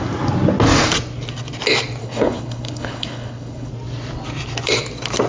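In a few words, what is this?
cutlery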